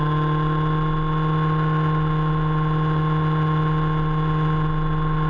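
Motorcycle engine running at a steady speed while cruising, one even hum whose pitch holds constant, heard up close from the footrest.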